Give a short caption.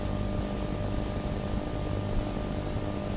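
Steady hiss and low electrical hum with a few faint steady tones, the noise of a blank stretch of analogue video recording with no programme sound.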